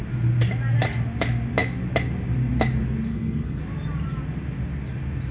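Six sharp taps in quick succession during the first three seconds, about 0.4 s apart, over a low steady hum. Faint bird chirps follow.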